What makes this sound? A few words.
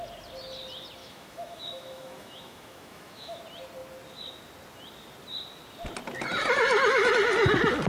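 horse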